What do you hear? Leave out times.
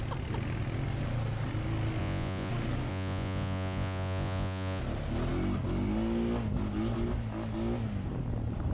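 ATV engine running under a rider on a trail, a steady low rumble with the revs shifting now and then.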